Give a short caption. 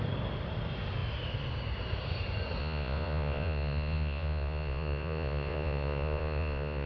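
C-17 Globemaster III's four Pratt & Whitney F117 turbofan engines on a low pass.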